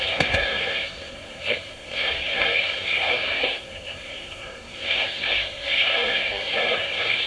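Long-wave radio reception from a homemade TRF receiver's speaker: a thin band of hiss and rattling noise that swells and fades several times as the coil's ferrite slug is turned. The BBC signal is drowned in the noise.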